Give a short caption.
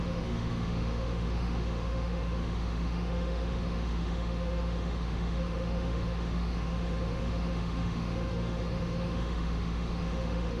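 Twin Garrett TPE331-10 turboprop engines of a Turbo Commander 690B running at low power during the landing rollout, heard in the cockpit as a steady drone with a constant whine.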